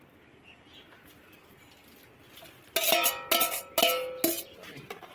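A steel bowl knocked against the rim of an aluminium cooking pot to empty it: about two and a half seconds in, four quick metallic clanks, each ringing on briefly.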